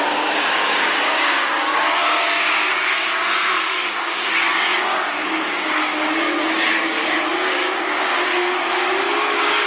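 Several dirt-track race trucks running laps together, their engines overlapping and rising and falling in pitch as they go through the turns and down the straights.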